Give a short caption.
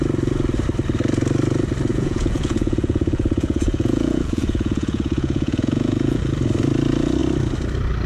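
Dirt bike engine running hard while being ridden along a dirt trail.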